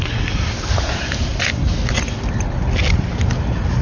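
Handling noise from a small plastic folding drone being picked up and turned in the hands: a few sharp clicks and scrapes, about a second in, at a second and a half and at three seconds, over a steady low rumble.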